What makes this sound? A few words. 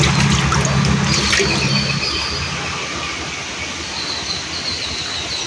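water splashing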